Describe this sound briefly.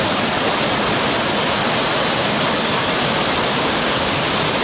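Nunobiki Falls' Ontaki waterfall pouring down a rock cliff: a steady, dense rush of falling water.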